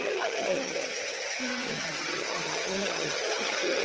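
Crowd babble at a busy fair stall: many voices overlapping over a steady hiss of hall noise, with no single voice standing out.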